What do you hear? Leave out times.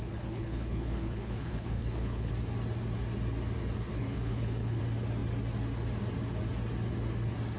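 Steady low rumbling hum with an even hiss behind it, unchanging in level.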